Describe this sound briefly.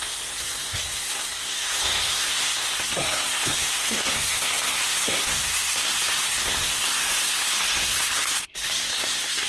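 Small marinated whole fish frying in hot oil in a black iron pan.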